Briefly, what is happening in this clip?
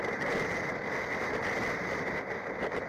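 Rough surf breaking and washing over a rocky shore, with wind rushing on the microphone.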